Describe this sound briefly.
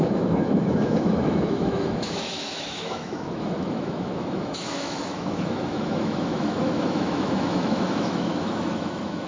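NJ Transit commuter train sounding its multi-note air horn in long blasts.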